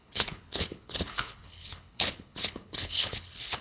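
A deck of cards shuffled overhand by hand: quick rustling swishes of cards sliding against each other, about three a second.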